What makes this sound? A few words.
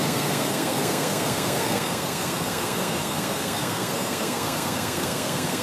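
stream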